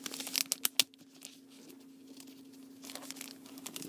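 Plastic comic book bag crinkling as its taped flap is peeled open, with a quick run of sharp crackles in the first second, a quieter stretch, and more rustling near the end.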